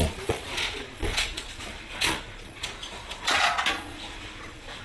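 Scattered knocks and clatter, with a low rumble of handling noise near the start and a louder clatter about three and a half seconds in.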